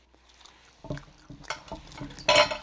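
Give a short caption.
Someone eating soft food with the mouth close to the microphone: sporadic wet chewing and lip-smacking.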